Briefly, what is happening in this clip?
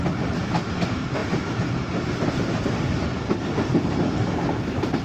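A moving passenger train heard from inside a carriage: the steady rumble of its wheels on the track, with repeated clicks as they cross rail joints.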